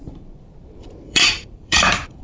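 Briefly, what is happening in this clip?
Handling noises of wooden chair parts and tools: faint rustling and scraping.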